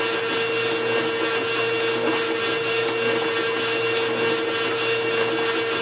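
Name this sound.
juicer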